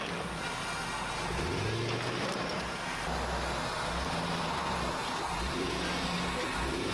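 Hummer H2's V8 engine revving up and down in several surges as the truck climbs a loose dirt mound, tyres spinning and throwing dirt.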